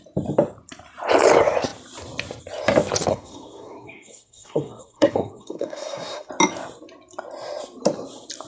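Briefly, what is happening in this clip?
Fingers mixing and scooping soft, wet khichuri on a plate: a string of short squelches and light taps against the plate, with eating mouth sounds between handfuls.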